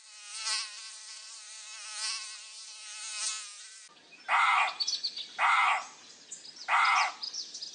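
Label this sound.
animals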